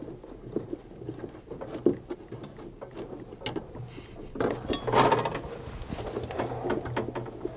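Hand-tightening a level switch's nut onto its metal bracket: small clicks and rubbing from fingers working the nut and the switch's wires, with a louder rustle and clatter for about a second, four and a half seconds in.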